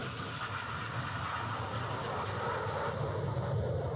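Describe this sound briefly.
Black Eagles KAI T-50B jet trainers, each with a single turbofan, taking off in formation under full power.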